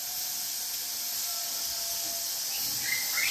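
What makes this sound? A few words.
water heating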